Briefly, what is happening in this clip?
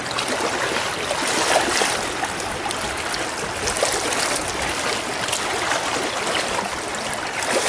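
Shallow river rapids rushing steadily.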